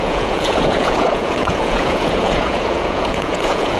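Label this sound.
river rapids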